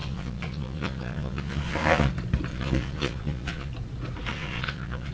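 A person chewing a mouthful of takeout noodles and fried rice, with many small wet mouth clicks and a brief louder sound about one and a half seconds in, over a steady low hum.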